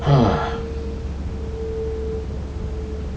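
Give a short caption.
Airplane passing overhead: a steady, faint drone held at one pitch over low room hum.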